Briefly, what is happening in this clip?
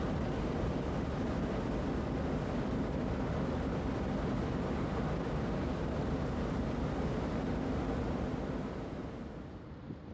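Steady rumble of a locomotive-hauled passenger train crossing a steel truss railway bridge, mixed with wind noise on the microphone.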